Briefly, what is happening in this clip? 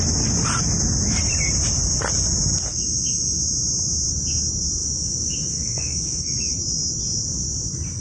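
A steady, high-pitched evening insect chorus, with faint bird chirps and scattered clicks over a low outdoor rumble.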